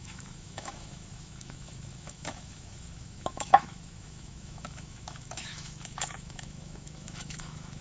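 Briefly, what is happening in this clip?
Metal spatula stirring a pumpkin curry in a wok, giving faint, scattered scrapes and taps.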